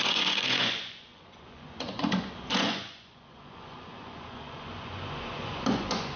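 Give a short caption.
Cordless drill driving a screw to fasten a climbing hold to the wall through a pilot hole.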